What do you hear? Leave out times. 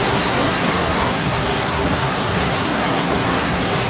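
Fast, shallow stream rushing steadily over its riffles.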